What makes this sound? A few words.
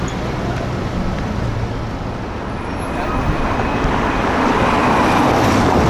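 car engine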